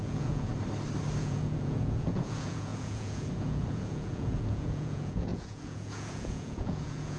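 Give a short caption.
Cobia 237 center-console boat under way: its outboard motor drones steadily while wind buffets the microphone and water rushes and slaps against the hull.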